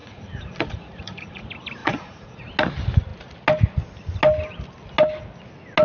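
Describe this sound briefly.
Bamboo stake being driven into the ground with repeated blows.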